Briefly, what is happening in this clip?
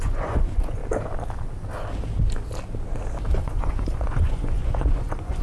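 Close-miked eating sounds: chewing and wet mouth smacks, with scattered clicks and the squelch of fingers mixing rice and dal on a steel plate, over a steady low hum.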